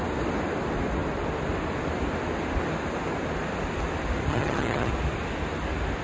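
Ocean surf washing onto a sandy beach, a steady rushing noise, with wind buffeting the microphone in low rumbling gusts about halfway through.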